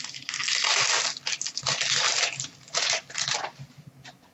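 Crinkling and tearing of a trading card pack's wrapper as it is ripped open, in several irregular rustling bursts.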